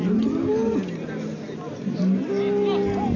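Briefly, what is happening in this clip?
Bull lowing in two long, drawn-out calls during a head-to-head fight between two bulls.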